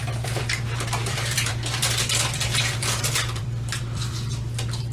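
Cardboard takeout box and its paper liner rustling and crinkling as they are handled, a quick irregular run of crackles and light taps, over a steady low hum.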